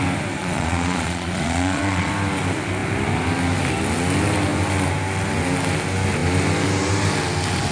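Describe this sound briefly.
Two-stroke petrol brush cutters with nylon trimmer line cutting grass. The engines' pitch rises and falls over and over as the operators rev up and ease off with each sweep. One machine is close and others run further off.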